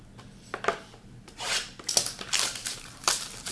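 Hockey card packaging being torn open and crinkled by hand: a sharp click about half a second in, then a run of tearing, crinkling strokes.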